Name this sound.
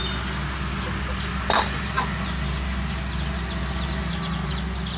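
shovel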